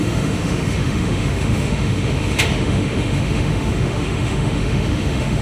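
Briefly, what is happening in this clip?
Monofilament extrusion line running with a steady mechanical noise.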